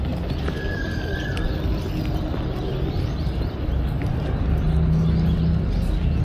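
Outdoor street ambience heard while walking: a steady low rumble with faint footsteps, and a short high tone about half a second in.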